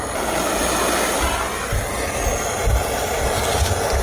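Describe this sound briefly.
Bison Airlighter 420 running, a butane torch with a built-in blower fan: a steady rushing blast of the fan-driven flame, with irregular low thumps.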